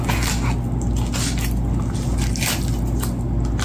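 Knife cutting through a largemouth bass's rib bones as it is filleted: a series of faint, irregular crunching clicks as the blade pops over the bones.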